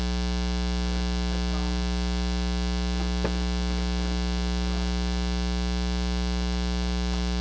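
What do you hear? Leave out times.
Steady 60 Hz mains hum and buzz on the recording, with a stack of overtones. It is ground-loop noise induced by powering the camera from its AC adapter while recording.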